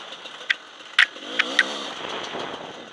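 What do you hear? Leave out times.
Husqvarna WR300's single-cylinder two-stroke engine being ridden off-road, its revs surging up and down several times under throttle.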